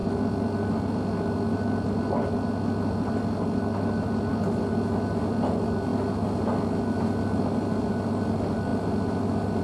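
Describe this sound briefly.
Blomberg WNF9448 washing machine running with a steady low electrical hum while the drum stands still between its tumbles.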